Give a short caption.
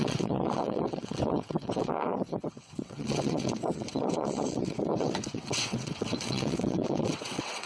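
A small steel-framed land yacht trike rolling on concrete, its wheels and perforated galvanized steel tubing rattling in irregular surges as it is pushed along by foot, with wind on the microphone.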